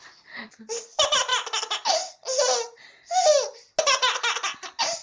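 A baby laughing in a string of short bursts, some with a falling pitch.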